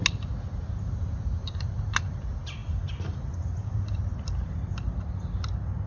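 A few sharp clicks and light taps of metal being handled as a CO2 cartridge is fitted into the grip of a Barra Schofield CO2 revolver, over a steady low rumble, with faint bird chirps in the background.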